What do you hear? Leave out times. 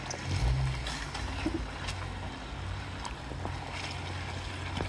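Jeep Wrangler engine running at low revs as it crawls through a rocky, muddy ditch.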